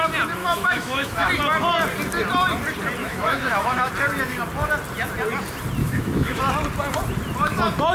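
Distant voices shouting and calling across a rugby field, in quick runs of short calls with no clear words.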